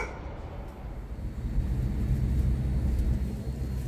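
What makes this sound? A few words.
dog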